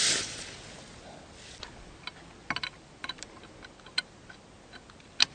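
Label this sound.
wheel brace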